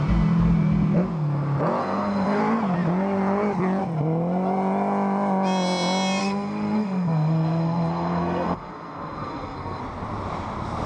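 Rally car engine revving hard, its note rising and falling through gear changes and throttle lifts, with a brief high-pitched squeal about six seconds in. The sound drops suddenly, then another rally car's engine grows louder as it approaches near the end.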